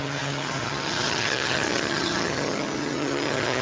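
Steady motor drone of a pump draining the water from the pen, running at an even pitch throughout.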